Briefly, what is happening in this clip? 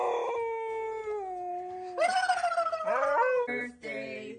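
A dog howling: a run of long howls, each starting high and sliding down in pitch.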